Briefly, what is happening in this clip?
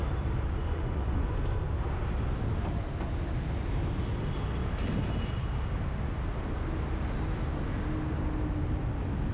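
Loud, steady rumble of city road traffic and vehicle noise.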